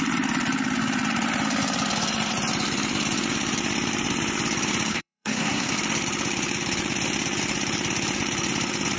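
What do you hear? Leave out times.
The single-cylinder diesel engine of a walking (two-wheel) tractor, just started and running steadily.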